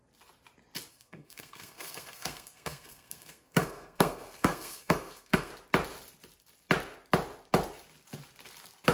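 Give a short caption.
A paper-wrapped Moroccan sugar loaf being knocked hard with the handle end of a large kitchen knife, cracking it into pieces.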